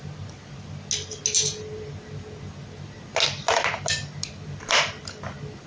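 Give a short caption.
AA batteries being pushed into a plastic toy's battery compartment against its spring contacts: a run of sharp plastic clicks and small knocks, coming in clusters with short quiet gaps.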